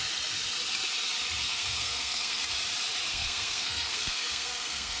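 Diced seasonings tipped into hot oil in a pot, sizzling loudly: a steady frying hiss that starts suddenly as they hit the pan.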